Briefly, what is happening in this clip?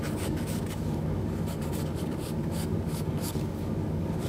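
Pencil sketching on paper: faint scratching strokes that come and go as the line is drawn, over a steady low hum.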